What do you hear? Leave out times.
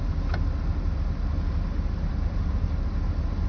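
Ford F-350 pickup engine idling steadily, with a few light knocks now and then.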